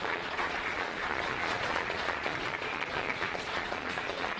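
Audience applauding steadily: many hands clapping at once, in a sustained round of applause at the end of a lecture.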